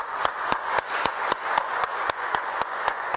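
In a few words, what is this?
applause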